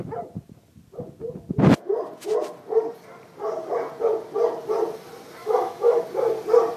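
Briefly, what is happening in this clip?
A dog barking repeatedly in quick, irregular runs of short barks, a few of them much louder than the rest.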